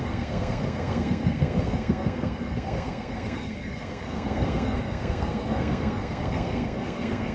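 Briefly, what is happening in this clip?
Freight train wagons rolling past at speed, their wheels clattering rhythmically over the rail joints. The sound stays loud and steady.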